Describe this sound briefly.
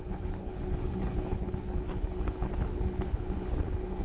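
Mercury outboard engine on a speedboat running steadily at high speed, with rushing water and wind buffeting the microphone.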